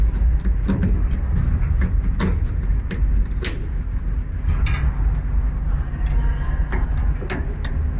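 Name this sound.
hand tools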